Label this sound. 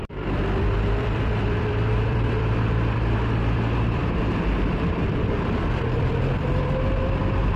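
tractor engine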